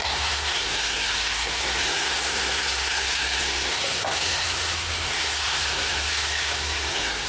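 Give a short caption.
Beef mince filling sizzling as it fries in an aluminium pot, stirred with a wooden spoon, with scattered knocks of the spoon against the pot.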